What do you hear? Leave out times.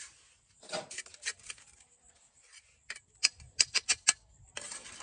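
Bricklaying sounds: a steel trowel scraping and scooping wet mortar from a metal bucket and spreading it on hollow clay bricks, with clinks and knocks as bricks are picked up and set in place. Irregular scrapes and taps with short pauses between them.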